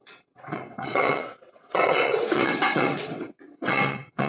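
Dishes being handled and set down on a table, clattering and clinking in a string of separate knocks with a longer run of clatter about two seconds in.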